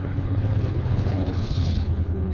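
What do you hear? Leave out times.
Renault Clio RS IV's 1.6-litre turbocharged four-cylinder engine under load at speed.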